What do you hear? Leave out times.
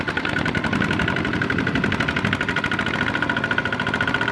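Kubota ZT155 single-cylinder diesel engine of a two-wheel walking tractor running under load as it pulls a loaded trailer through mud.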